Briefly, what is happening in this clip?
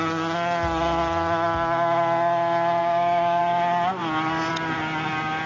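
Racing motorcycle engine held at high revs, its pitch nearly steady.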